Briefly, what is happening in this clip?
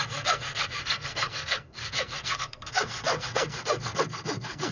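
Wooden frame saw cutting into a square hardwood post to form a joint: quick back-and-forth sawing strokes, broken by three short pauses.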